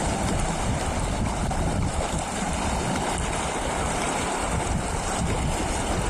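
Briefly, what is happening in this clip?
Small waves washing over a shallow, rocky shoreline, giving a steady rush of water.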